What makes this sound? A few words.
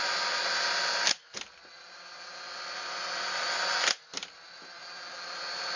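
toy dart blaster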